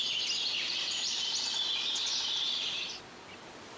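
Birdsong: many small birds chirping together, high-pitched, faint and continuous, stopping about three seconds in. A few single chirps follow near the end.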